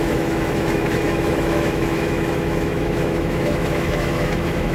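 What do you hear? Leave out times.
Tractor engine running steadily under load while driving a flail mower through wet grass, heard from the driver's seat. It is a constant drone with a steady pitch and no revving.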